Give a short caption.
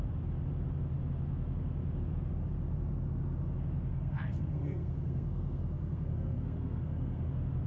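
Steady engine and tyre drone of a Honda car driving on the road, heard from inside the cabin.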